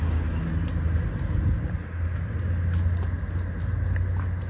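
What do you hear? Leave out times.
A car passing on a road nearby.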